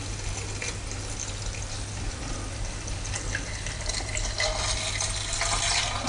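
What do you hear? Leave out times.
Spirit alcohol poured from a bottle onto menthol crystals in a 250 ml glass Erlenmeyer flask: a light, uneven trickle and splash.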